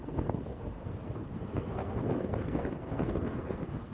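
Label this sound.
wind noise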